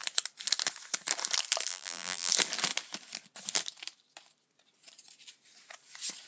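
Foil Pokémon TCG booster pack wrapper being torn open and crinkled, a dense crackling for about four seconds. After that, fainter rustles and clicks of the wrapper and cards being handled.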